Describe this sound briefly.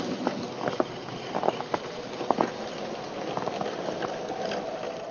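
LGB model electric locomotive's motor and gears whining steadily as the train runs through snow with its snow plow.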